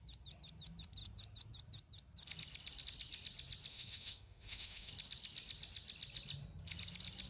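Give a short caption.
Velvet-fronted nuthatches calling.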